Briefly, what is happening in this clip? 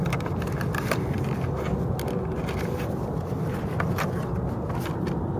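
Scattered light clicks and crackles of Hot Wheels toy cars and their plastic blister-pack packaging being handled, over a steady low outdoor rumble.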